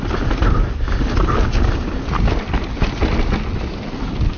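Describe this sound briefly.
Mountain bike ridden down a rough trail, heard from a bike- or helmet-mounted action camera: a steady low rumble with frequent sharp clacks and knocks as the bike rattles over the bumps.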